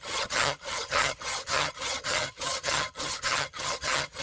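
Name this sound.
hand saw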